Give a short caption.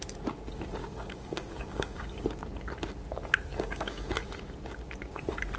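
Close-miked chewing of a bite of a blue chocolate-coated strawberry, with irregular sharp mouth clicks throughout.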